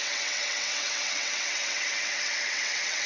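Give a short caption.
CNC router spindle running steadily at high speed with an even, high whine, a small ball-nose bit cutting wood on a finishing pass.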